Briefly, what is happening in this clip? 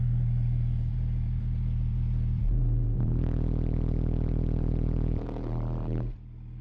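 A 40 Hz test tone played at full power through six Soundstream XXX 15-inch subwoofers on a Soundstream XXX 15000D amplifier wired to 0.47 ohm, heard inside the truck cabin as a very loud, distorted bass drone.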